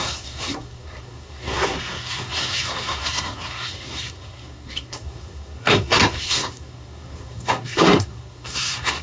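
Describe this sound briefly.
Scattered knocks, clicks and rustling of hands handling an embroidery hoop and stabilizer while hooping it.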